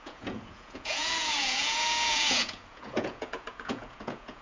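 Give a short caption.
Cordless drill with an extension bit driving screws into a refrigerator freezer's back panel, in three short runs. Its motor whine rises and falls in pitch during each run. Clicks and knocks of handling come between the runs.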